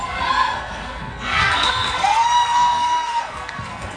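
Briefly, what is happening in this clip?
Volleyball players and spectators shouting and cheering during a rally.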